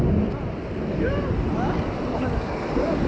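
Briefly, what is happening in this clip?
Sea surf washing over shore rocks, mixed with wind buffeting the microphone.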